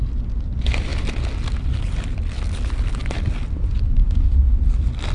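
Wild garlic leaves being picked by hand among dry leaf litter: scattered rustling with small crackles and snaps, over a low steady rumble.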